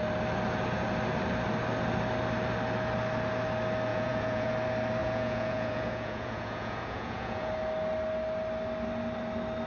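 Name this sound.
carpet washer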